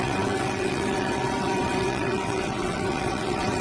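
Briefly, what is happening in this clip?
Haitian HTF86X hydraulic plastic injection moulding machine running: a steady hum with several held tones over an even mechanical noise.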